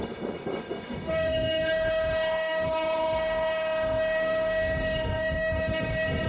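Train horn sounding one long, steady blast that starts about a second in, lasts about six seconds and cuts off sharply, over the low rumble of the moving train.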